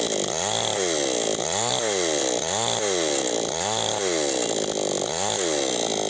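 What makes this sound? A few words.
chainsaw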